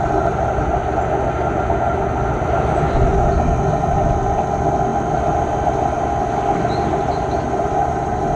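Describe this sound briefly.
A steady mechanical drone that runs without a break.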